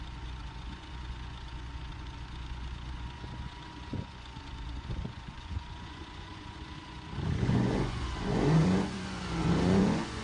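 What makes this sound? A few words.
car engine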